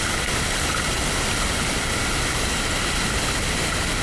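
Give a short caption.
Steady underwater hiss picked up by a Water Wolf camera in its sealed housing as it is pulled through the water on a fishing line, with a few faint ticks.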